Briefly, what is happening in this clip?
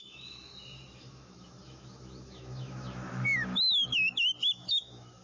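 Male oriental magpie-robin singing.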